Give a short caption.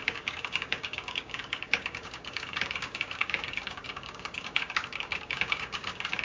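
Fast typing on a mechanical keyboard: a dense, uneven stream of key clicks.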